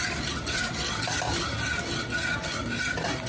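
Wire balloon whisk beating milk in a steel saucepan: a rapid, steady run of clinks as the wires strike the pan, with the liquid swishing, as sugar is mixed into the warm milk.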